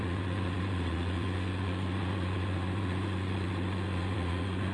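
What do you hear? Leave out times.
Komatsu PC200 excavator's diesel engine running steadily close up, a loud, even low drone.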